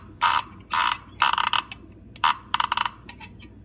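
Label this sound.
noisemaker toy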